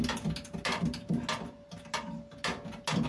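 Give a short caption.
A cut-off piece of old car floor-pan sheet steel being dragged free from behind a seam.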